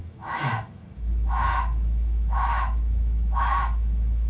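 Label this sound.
breathing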